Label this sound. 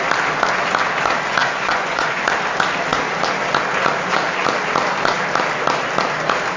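applause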